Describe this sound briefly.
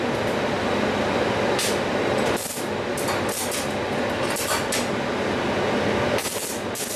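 Stick (MMA) welding arc from a Weldkar 1630 inverter welder with a thick electrode: a few short bursts as the electrode is struck and the arc catches and breaks.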